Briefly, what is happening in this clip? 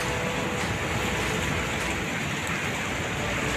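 Steady rushing of muddy floodwater spilling over a weir crest and churning in the turbulent water below.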